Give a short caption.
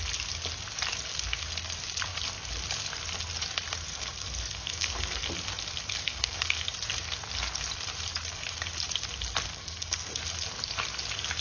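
Oil sizzling steadily around a whole fish shallow-frying in a nonstick pan, with scattered small pops and crackles.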